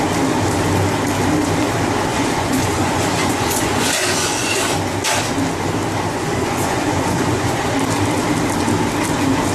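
Omelette frying on a flat griddle pan, a steady low sizzle over a faint hum. Two sharp clatters come about three and a half and five seconds in.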